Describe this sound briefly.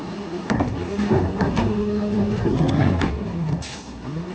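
Heil rear-loader garbage truck dumping a trash cart with its hydraulic cart tipper.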